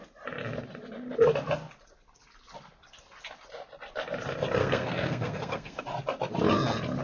| - Description - |
Group of pigs making noises in their pen, recorded in a rural area.